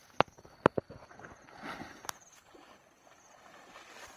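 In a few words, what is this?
wading water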